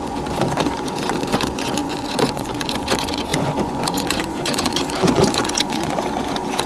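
Irregular small clicks and rattles of plastic wiring-harness connectors being worked loose and unplugged from the back of a factory car stereo, with the radio's metal case being handled. A longer scrape comes about five seconds in.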